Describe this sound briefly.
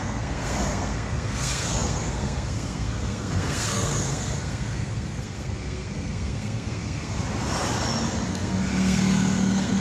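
Road and traffic noise heard from inside a small car (Daihatsu Ayla) driving in a stream of motorcycles and trucks.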